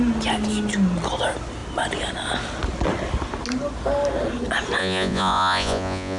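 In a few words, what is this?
whispering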